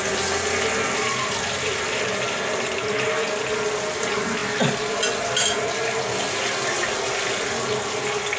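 Beltfish pan-frying in hot vegetable oil, a steady sizzle, with a few sharp clicks a little past the middle.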